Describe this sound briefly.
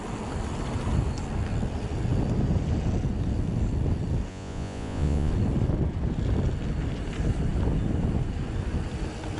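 Wind buffeting the action-camera microphone, with tyre rumble from a mountain bike rolling along an asphalt lane.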